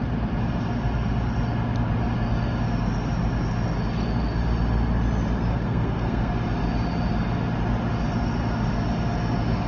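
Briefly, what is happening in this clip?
A Class 222 Meridian diesel multiple unit's engines running at the platform, a steady hum with level whining tones.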